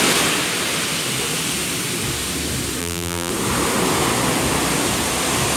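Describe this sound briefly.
Sea waves breaking on a beach.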